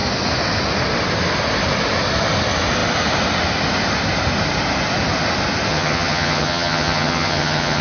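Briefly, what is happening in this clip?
Steady rushing roar of a waterfall pouring over rock ledges into a pool.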